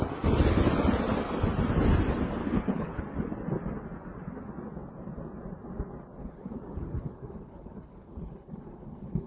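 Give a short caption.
Thunder.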